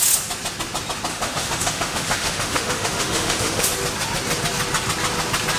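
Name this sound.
engine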